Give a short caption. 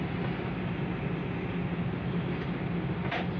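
Diesel locomotive engine idling with a steady low hum while the train stands.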